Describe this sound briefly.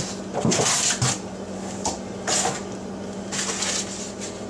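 Plastic-wrapped nonstick pots and pans being handled and lifted out of a cardboard box: crinkling plastic wrap and scattered light knocks.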